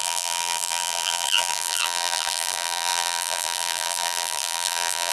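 Hands squishing and working moist grated cassava dough in a stainless steel bowl, making a dense run of small wet clicks and crackles with a few short squeaks. A steady faint high whine runs underneath.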